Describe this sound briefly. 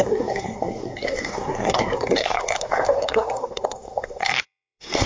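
Water gurgling and sloshing in a small glass bowl holding a hermit crab, with many scattered sharp clicks and taps.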